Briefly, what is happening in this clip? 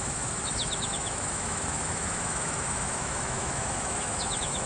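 Steady high-pitched drone of insects in summer vegetation.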